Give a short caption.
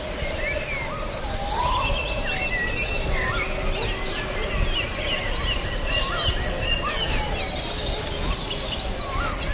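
Woodland bird chorus: several songbirds singing and chirping over one another throughout, over a steady low background rumble.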